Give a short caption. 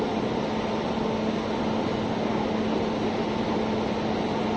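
Passing coaches of a departing Indian Railways express train, rolling slowly by with the steady hum of the AC coaches' air-conditioning units: an even rushing noise with a constant low drone and no distinct wheel clicks.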